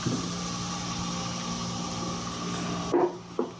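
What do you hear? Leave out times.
Small clicks and knocks of a 1999 Nissan Maxima EGR valve's stepper-motor housing and armature being handled and fitted together, over a faint steady hum.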